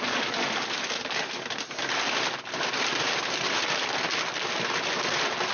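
Thin plastic sheeting of a Czechoslovak emergency NBC poncho crinkling and rustling in a dense crackle as it is shaken out and pulled over the head.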